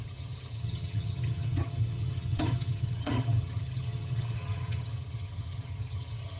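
Bread rolls deep-frying in hot oil, sizzling and bubbling, as a perforated steel skimmer turns them and knocks against the pan a few times. A steady low hum runs from about half a second in until about four and a half seconds in.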